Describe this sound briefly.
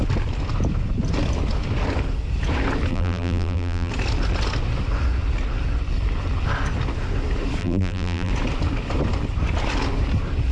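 A mountain bike descending a dirt downhill trail at speed: wind buffeting the camera microphone and tyres rumbling over the dirt, with frequent clicks and clatters from the bike over bumps.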